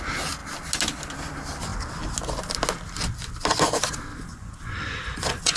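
A few light clicks over a faint rustle: a wire and plastic interior trim being worked and tucked in by hand.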